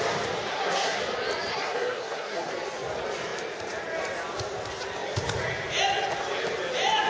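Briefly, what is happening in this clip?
Spectators and coaches at a wrestling match calling out in short bursts in an echoing gym, with thuds of the wrestlers hitting the mat.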